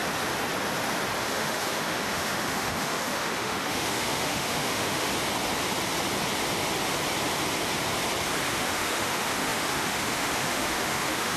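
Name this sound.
river rapids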